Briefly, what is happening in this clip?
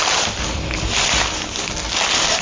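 Sarees being handled by hand, the cloth rustling in several short bursts.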